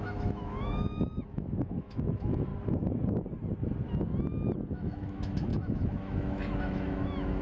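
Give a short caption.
Gulls calling.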